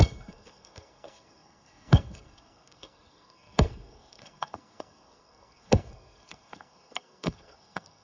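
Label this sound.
digging tool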